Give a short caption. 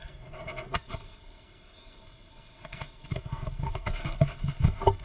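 Footsteps and handling knocks from a handheld camera rig.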